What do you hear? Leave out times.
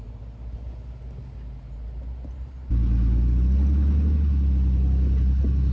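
4x4 engines on a snowy trail. First a Jeep Wrangler's engine is heard from outside as it crawls over rocks.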